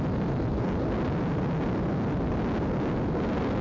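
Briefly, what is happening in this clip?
Honda CBR sport motorcycle cruising at a steady road speed: its engine runs evenly under a constant rush of wind noise on the microphone.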